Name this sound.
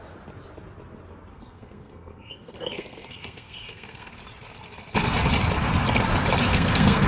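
draining water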